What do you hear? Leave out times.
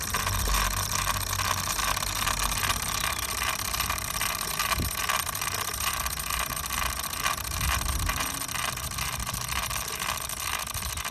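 Wilesco live-steam model traction engine running under steam, its small steam engine chuffing in a steady rhythm over a hiss of escaping steam.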